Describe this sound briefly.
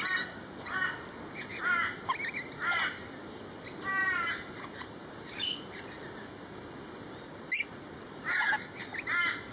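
A flock of rainbow lorikeets squawking and chirping as they squabble over food: a quick, irregular run of short calls.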